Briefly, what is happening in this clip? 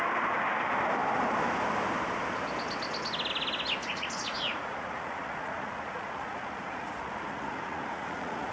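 Road traffic: vehicles passing one after another, the noise swelling and fading with each.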